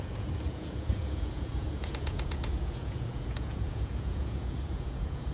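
Low, steady rumble of a 205-series electric train approaching far off along the track, with two brief clusters of clicking, about two seconds in and again near the end.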